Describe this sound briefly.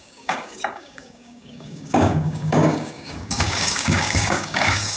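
Hand working inside a stainless steel mixing bowl.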